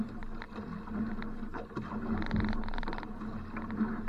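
Water rushing and splashing along a one-person va'a outrigger canoe as it is paddled hard at sprint pace. The noise swells and fades unevenly with the paddle strokes.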